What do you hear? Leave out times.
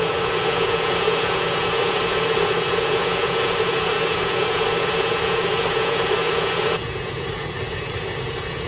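KitchenAid tilt-head stand mixer running steadily as its beater breaks up crystallized honey.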